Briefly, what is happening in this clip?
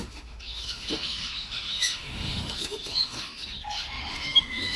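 A group of caged finches (white-headed munias, red-winged pytilias and blue-capped waxbills) twittering continuously with thin high calls and a few short level whistles, with wing flutters and soft knocks as birds fly and land on perches.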